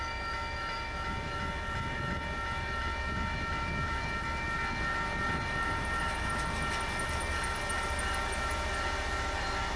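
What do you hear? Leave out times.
MBTA commuter-rail diesel locomotive, an MPI HSP46, approaching and passing a road grade crossing.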